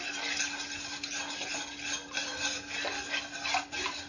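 Wooden spoon stirring a raw cornflour, sugar and water mixture in a pan, with irregular scraping strokes against the pan as the lumps are mixed out before heating. A steady low hum sits underneath.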